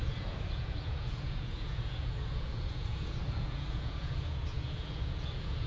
福德祠, Fengyuan District - In front of the temple
In front of the temple, Bird calls, Market cries
Taichung City, Taiwan, 22 January 2017